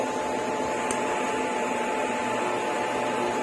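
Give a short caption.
Steady electrical hum with a faint high whine, broken by a few light clicks.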